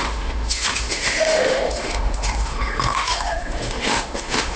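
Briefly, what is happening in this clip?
Clear ice cubes being worked loose from a plastic ice-cube tray by hand.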